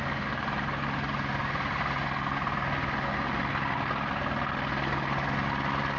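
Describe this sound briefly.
Helicopter rotor and turbine engine running steadily close by, a continuous low hum under the whirr of the blades.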